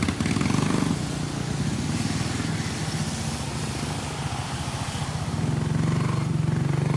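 Motorcycle engine of a tricycle running under way, heard from the sidecar as a loud, steady engine hum that picks up sharply right at the start.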